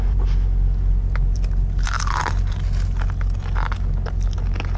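Close-up biting and chewing of crispy fried chicken, the breading crunching and crackling in short bursts, heaviest about two seconds in, over a steady low hum.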